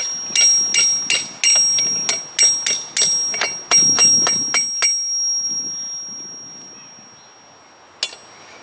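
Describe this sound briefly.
Hand hammer striking a hot steel rod on an anvil to bend a hook over the horn, the anvil ringing at a high pitch with each blow.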